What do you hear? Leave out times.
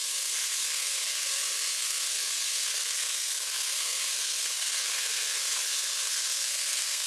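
Raw chicken pieces frying in hot vegetable oil in a stainless steel pot, a steady sizzle.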